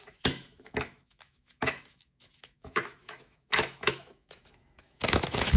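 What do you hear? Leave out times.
Tarot cards being shuffled by hand: irregular bursts of cards slapping and flicking together.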